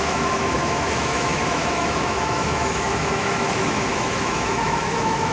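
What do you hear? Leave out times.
Indoor swimming pool ambience: swimmers' strokes keep up a steady wash of splashing water in an echoing hall, with faint wavering tones underneath.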